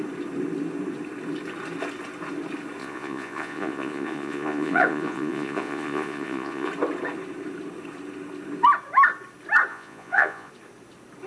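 German Shepherd dog barking four times in quick succession, about half a second apart, over a steady low rumble that stops just before the barks.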